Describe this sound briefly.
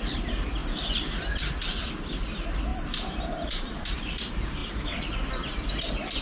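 Garden birds calling around a bird table, with many short high chirps throughout.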